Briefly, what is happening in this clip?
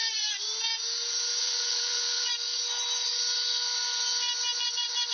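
Small handheld electric grinder with an engraving bit cutting lines into a stone slab: a steady high-pitched motor whine over a gritty grinding hiss.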